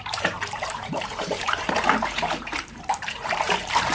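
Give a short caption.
Pugs wading in a shallow paddling pool, their paws and snouts splashing and sloshing the water in an irregular run of splashes.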